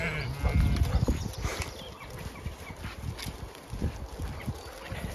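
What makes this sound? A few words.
sheep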